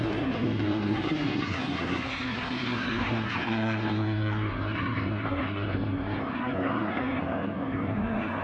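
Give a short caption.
P-51D Mustang's Packard Merlin V12 engine and propeller running at display power as the fighter makes a pass.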